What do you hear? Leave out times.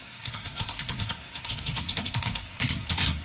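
Computer keyboard typing: quick runs of key clicks in short bursts.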